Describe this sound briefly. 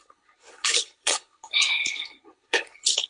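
Crackling and rustling of tape and plastic hairbrushes being handled as they are fitted onto a hand. The sound comes in about six short bursts.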